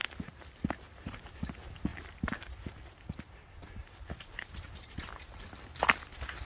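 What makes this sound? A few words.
footsteps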